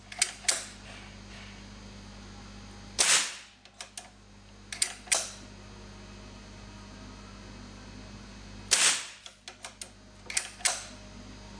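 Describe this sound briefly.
Precharged (PCP) AP50 air pistol in 4.5 mm firing pellets.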